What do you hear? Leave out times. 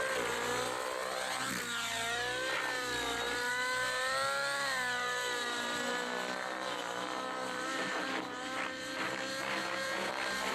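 Nitro RC helicopter (Rave ENV 90) running in flight: its two-stroke glow engine and rotor keep a loud, high, steady note. The pitch dips and climbs back several times as it is thrown through aerobatic manoeuvres.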